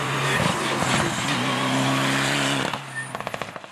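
Rally car passing at speed, its engine running hard with a steady note over the hiss of tyres on a wet road. About three seconds in, the engine falls away quickly as the car moves off, followed by a few short sharp crackles.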